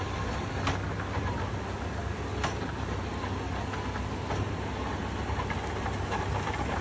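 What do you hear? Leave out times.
Heavy diesel earthmoving machinery running steadily under load, a low engine drone with scattered sharp clanks and knocks.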